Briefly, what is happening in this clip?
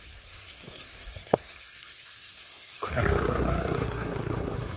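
Young elephant calf grazing, with small clicks and rustles of grass being plucked.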